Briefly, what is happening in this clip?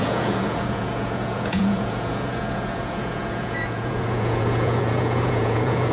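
Sharp Healsio steam convection oven running with a steady fan hum that starts abruptly. A few sharp metal clicks and a light clunk come as a baking tray of round pans is slid onto the oven rack.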